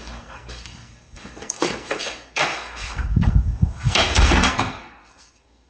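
Clunks and knocks building to a loud thud about four seconds in, like an interior door being shut; the sound then cuts off abruptly.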